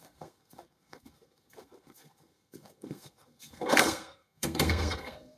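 A door being opened: soft scuffs and taps, then a loud scrape about three and a half seconds in and a heavier bump about a second later.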